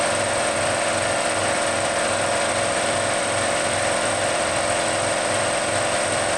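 A machine's motor running steadily, with a low throb repeating about two and a half times a second.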